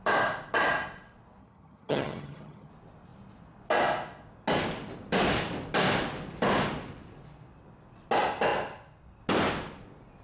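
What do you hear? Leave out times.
Hammer driving nails into a wooden brace in the roof rafters: about a dozen sharp blows in irregular groups of two or three, each ringing briefly.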